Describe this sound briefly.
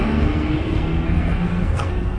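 A car passing on the road beside the pavement.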